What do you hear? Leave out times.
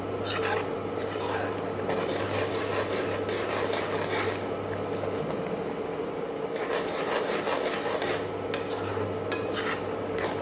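A metal spoon stirring and scraping around an aluminium pan of milky grated-radish halwa mixture while the added sugar melts. The strokes are irregular, over a steady low hum.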